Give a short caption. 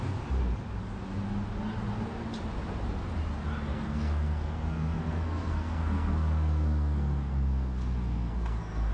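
Street traffic at a city intersection: a steady low rumble of cars.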